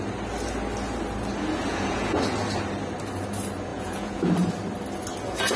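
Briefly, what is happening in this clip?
Electric butcher's meat grinder running steadily as it pushes minced meat for kefta out through its plate.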